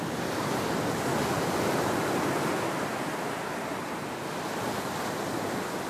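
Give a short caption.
Ocean surf breaking and washing up a sandy beach: a steady rushing wash that rises and falls as each wave comes in.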